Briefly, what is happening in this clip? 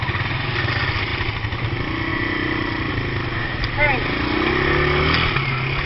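Trail motorcycle engine running on a gravel track, revving up and falling back several times.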